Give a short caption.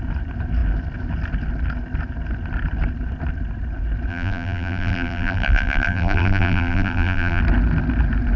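Mountain bike riding fast down a gravel forest trail: a steady rumble and rattle of tyres and bike over the stony surface, with wind on the microphone.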